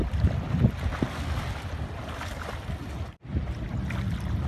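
Wind buffeting the microphone over sea water splashing and lapping around a swimmer, with a few short splashes early on. The sound drops out for a moment a little past halfway, then resumes.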